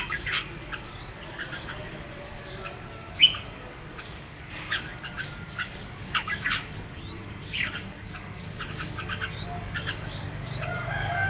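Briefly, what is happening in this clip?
Red-whiskered bulbuls chirping in short, sharp rising notes, mixed with a few longer, level drawn-out calls.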